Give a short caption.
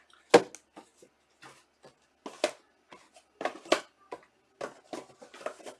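Trading cards and their pack wrappers being handled on a table: a string of short taps and clicks with some rustling and crinkling.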